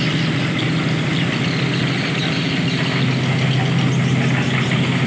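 Engine of a portable drum concrete mixer running steadily at a constant speed, a low hum under a rattling mechanical noise.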